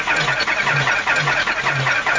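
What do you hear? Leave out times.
Starter cranking the Isuzu 10PE1 V10 diesel, turning it over steadily with a rhythmic pulsing but not firing, while air is bled from the cracked-open injector lines.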